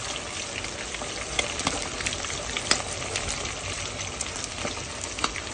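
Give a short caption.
Whitefish steaks deep-frying in oil in a pot.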